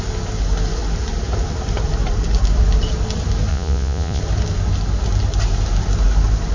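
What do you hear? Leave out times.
A low rumble with scattered light clicks.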